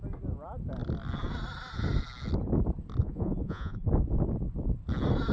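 Baitcasting reel's bait clicker buzzing in two spurts, each about a second and a half long, as a hooked fish pulls line off the spool, with low handling and wind rumble throughout.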